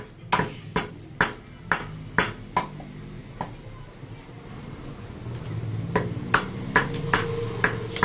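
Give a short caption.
Heavy butcher's cleavers chopping goat meat on a wooden log chopping block.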